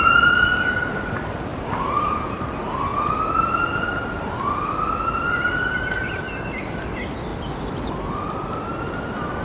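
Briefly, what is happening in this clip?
Emergency vehicle siren wailing in slow rising and falling sweeps.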